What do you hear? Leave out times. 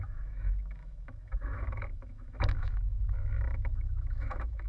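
Small wooden outrigger canoe (bangka) rocking on the open sea: a low, uneven rumble of wind and water against the hull, with irregular knocks and clicks from the boat and the handline being worked.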